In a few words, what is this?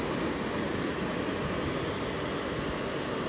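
car wash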